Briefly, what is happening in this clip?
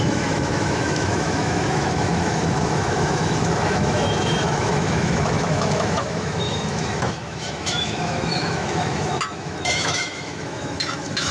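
A flat metal spatula scraping and tapping quickly on a large flat griddle as an egg keema mixture fries and is stirred and chopped.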